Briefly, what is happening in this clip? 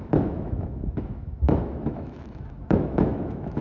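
Firecrackers or fireworks going off one at a time in irregular succession, about a dozen loud single bangs, each echoing off the street.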